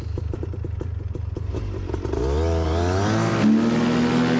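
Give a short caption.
Paramotor trike engine and propeller idling with a clattery ticking.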